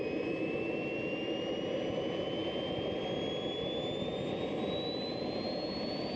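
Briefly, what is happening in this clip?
JetCat microjet turbine spooling up on its first run-up to idle: a steady rush of exhaust with a thin whine climbing steadily in pitch.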